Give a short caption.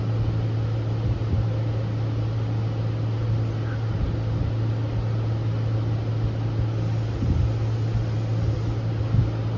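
Steady low mechanical hum at an even level, with a few faint ticks over it.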